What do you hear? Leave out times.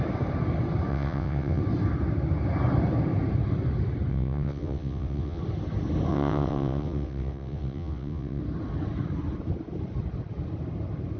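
Boeing 737 MAX 8's CFM LEAP-1B turbofan engines spooling up to takeoff thrust.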